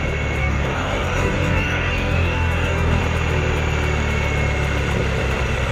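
Motorcycle engine running steadily under way.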